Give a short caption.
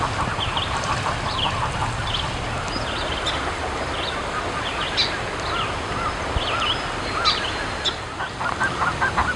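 Common eiders, hens with ducklings, calling faintly: short repeated calls that come in small bunches.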